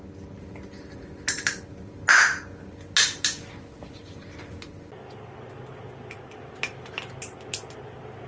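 Close-miked eating sounds: a handful of sharp bites and crunches in the first half, the loudest about two seconds in, then a run of lighter clicks and taps near the end.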